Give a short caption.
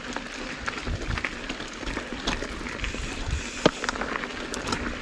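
Mountain bike rolling along a dirt singletrack: steady crackling tyre noise on the dirt.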